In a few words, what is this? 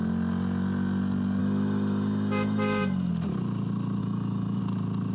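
car engine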